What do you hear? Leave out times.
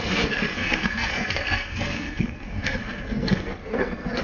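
Dog sled moving over snow: a steady rushing scrape of the runners on the snow, mixed with wind on the microphone.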